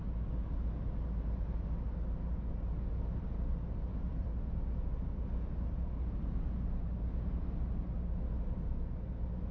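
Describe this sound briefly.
Scania S500 truck's 13-litre inline-six diesel running steadily under way, a continuous low drone with road noise and no changes in pace.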